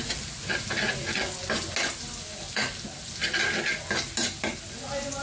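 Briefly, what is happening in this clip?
Minced garlic sizzling in hot oil in a steel wok, with a metal ladle scraping and clinking against the pan again and again as it is stirred.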